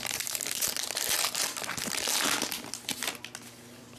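Foil wrapper of a 2020 Topps Tribute baseball card pack being torn open and crumpled by hand, a dense crackling that is busiest about two seconds in and dies away for the last second.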